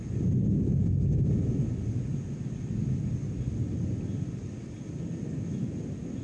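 Rolling thunder: a low rumble that swells about half a second in, then slowly dies away.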